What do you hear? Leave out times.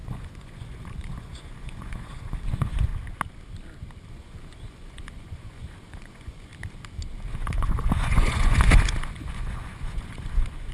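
Water sloshing and splashing around a dog wading and swimming, heard close up from her back over a low rumble.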